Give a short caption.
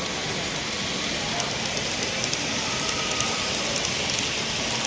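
N gauge model train, blue 24-series sleeper coaches, rolling past on the track: a steady hiss of the small wheels running on the rails.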